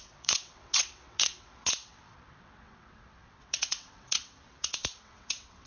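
Ratchet clicks from a torque wrench being worked on a motorcycle's front axle nut. First comes a run of five evenly spaced clicks, about two a second. After a pause there is a quicker, uneven cluster of clicks.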